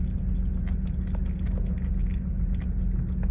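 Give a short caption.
Caracal kitten chewing and crunching on a whole raw bird, a run of short, sharp bites and cracks throughout, over a steady low hum.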